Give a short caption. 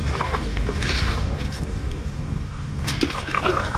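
Paddle working in shallow canal water next to a paddleboard: two spells of small splashes and drips.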